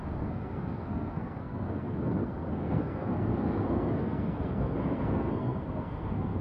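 Steady rushing hum of highway traffic heard from a distance, with wind on the microphone. It grows somewhat louder through the middle.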